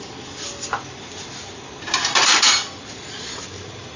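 Ceramic bowl knocking and scraping on a refrigerator shelf as it is set down: a light click about a second in, then a brief clatter about two seconds in.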